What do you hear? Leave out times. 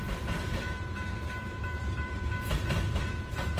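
Union Pacific freight cars rolling past, their steel wheels clattering in rapid clicks over the railroad diamond crossing above a steady deep rumble. A steady high-pitched ringing tone sounds underneath.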